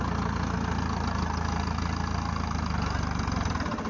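Mahindra jeep's engine idling steadily at a low, even pitch, dipping briefly near the end.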